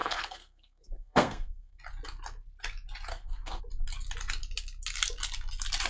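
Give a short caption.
Baseball card packs being opened and cards handled: many quick clicks and snaps of cards.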